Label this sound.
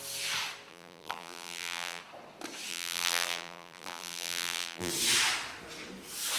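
broom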